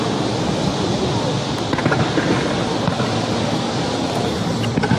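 Fireworks going off at a display: sharp bangs in a quick pair about two seconds in, a single one about three seconds in, and another pair near five seconds, over a steady background noise.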